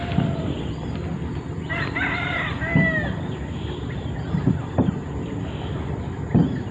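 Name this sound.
rooster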